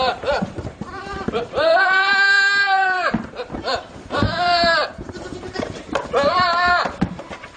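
A small goat screaming: about four loud, long-drawn calls, the longest lasting about a second and a half near the middle, the others shorter.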